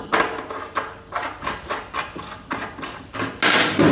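Clicks and knocks of a welding-wire spool and small metal parts being handled and fitted on a MIG welder's spool spindle, with two sharper knocks near the end.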